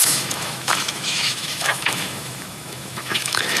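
Thin Bible pages being turned: a quick, hissy swish at the very start, then a few soft paper rustles and small clicks about one and two seconds in.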